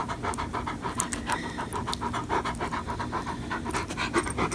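Rottweiler panting quickly and faintly, in short, even breaths.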